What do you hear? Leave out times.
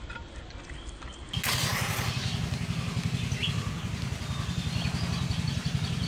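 Soft wet rubbing of hands working turmeric paste into raw hilsa fish pieces.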